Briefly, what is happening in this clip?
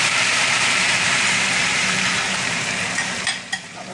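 Cooked beans poured into plenty of hot oil in a skillet, sizzling loudly as they start to refry.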